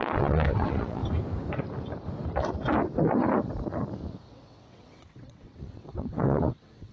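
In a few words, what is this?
wind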